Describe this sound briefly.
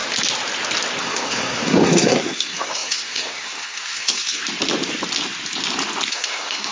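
Heavy rain pouring down, a dense hiss full of close drops splattering on wet surfaces.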